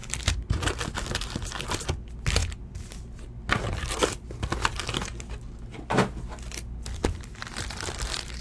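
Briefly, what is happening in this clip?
Foil trading-card packs and their wrapping crinkling, rustling and tearing as they are handled, taken out of a cardboard hobby box and stacked, with irregular clicks from the handling. The noise comes and goes.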